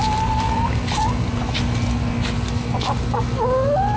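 A hen making drawn-out whiny calls: one held note near the start, then a few rising calls near the end. A few light clicks sound between the calls.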